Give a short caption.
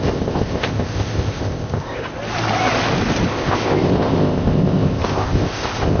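Wind buffeting the microphone over sea water rushing and washing along the side of a boat, steady throughout.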